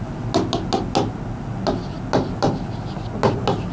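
Marker pen writing on a whiteboard: a string of irregular short taps and scratchy strokes as letters are written, a few with a faint squeak.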